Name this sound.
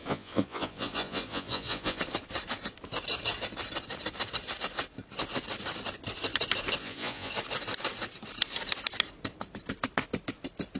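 digging tool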